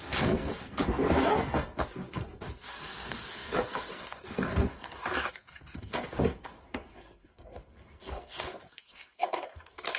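Cardboard toy box and its packaging being handled: irregular rustling and scraping as a plastic toy house is slid out of the box, with scattered knocks and a cluster of sharp clicks near the end.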